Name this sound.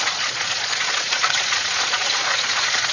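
deep frying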